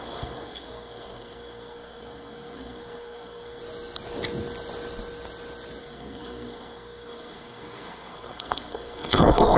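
A faint steady electrical hum with a few soft clicks. Near the end comes a loud burst of bumping and rustling lasting about a second.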